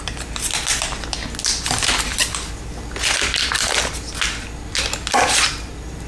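Paper wrapper of a stick of butter crinkling in bursts as it is peeled open by hand, with a sharp knock near the end as a knife cuts through the butter.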